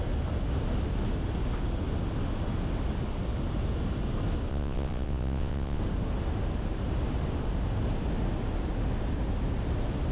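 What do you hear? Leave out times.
Car driving: steady road and wind noise with a deep rumble, and wind rushing over the microphone.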